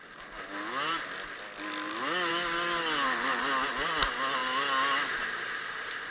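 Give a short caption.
Kawasaki KX125 two-stroke motocross bike engine at full racing revs, the pitch climbing and dropping again and again through gear changes, with wind rushing over the helmet microphone.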